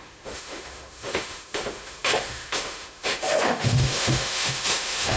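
A few faint clicks, then a sharp knock about two seconds in. After that a thin plastic produce bag rustles and crinkles as it is handled, with a couple of dull thumps.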